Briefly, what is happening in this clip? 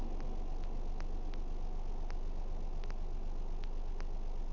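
Vehicle engine idling with a steady low hum and rumble, with faint, irregular clicks through it.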